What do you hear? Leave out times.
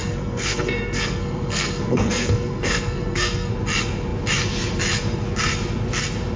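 Carrot being turned by hand against the blade of a stainless steel handheld spiral slicer.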